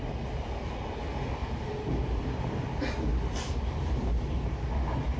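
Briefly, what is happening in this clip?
Tokyo Metro 05 series subway train with permanent-magnet synchronous motors running between stations, heard from inside the car: a steady rumble of wheels on rail.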